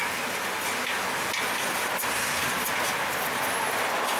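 A few light metallic clicks and handling noises as a new air-fuel ratio (O2) sensor is worked into place by hand, over steady shop background noise.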